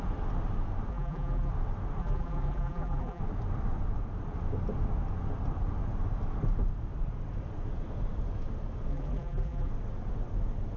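Steady low road rumble inside the cabin of a 2021 Cadillac Escalade ESV cruising on a freeway: tyre and engine noise.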